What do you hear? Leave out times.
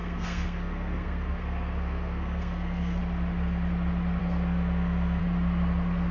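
Shop ventilation fans blowing and exhausting air, running as a steady drone with a low hum.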